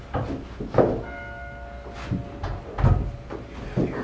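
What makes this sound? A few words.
wooden bed frame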